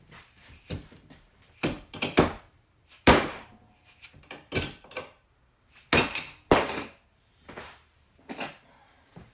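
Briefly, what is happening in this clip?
Dead-blow mallet striking a combination padlock hung on a bench vise, repeatedly and irregularly: sharp knocks with metal rattling, some in quick pairs, as the lock is rapped to jar its shackle open.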